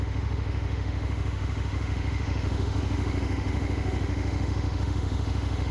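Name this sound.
motorcycle engine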